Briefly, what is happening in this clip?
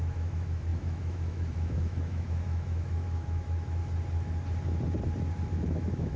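Steady, loud low drone of a ship's engines underway at sea.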